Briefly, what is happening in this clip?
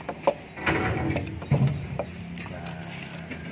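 Metal clicks and clinks of a ring spanner working the mounting bolts of a truck's starter motor loose.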